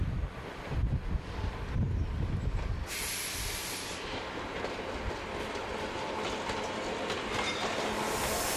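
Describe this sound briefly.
An Intercity train hauled by an NS 1600-class electric locomotive rolling over station pointwork, its wheels thumping irregularly over rail joints and switches.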